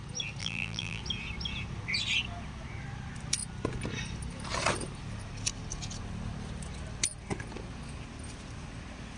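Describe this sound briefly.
Scissors snipping eggplant stems, a few sharp clicks, over a steady hum of distant traffic with birds chirping in short runs.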